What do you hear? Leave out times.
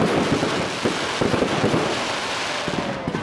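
Fireworks display going off: a dense, continuous barrage of bangs and crackling from rockets and gold starburst shells.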